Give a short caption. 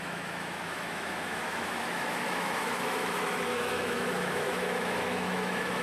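CrossCountry Class 220 Voyager diesel multiple unit departing, its underfloor Cummins diesel engines working under power as it draws away.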